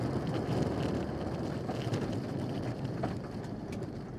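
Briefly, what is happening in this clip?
Mitsubishi Lancer Evolution VI rally car heard from inside the cabin at speed on a gravel stage: the turbocharged four-cylinder engine running hard, rising and falling with the throttle, over steady gravel and tyre noise.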